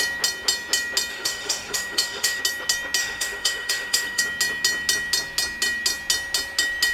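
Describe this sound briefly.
Steam locomotive #97, a 1923 ALCO Cooke engine, and its train running.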